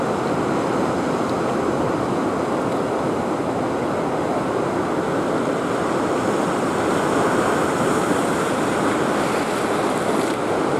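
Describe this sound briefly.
Steady sound of ocean surf breaking and washing up onto a sandy beach.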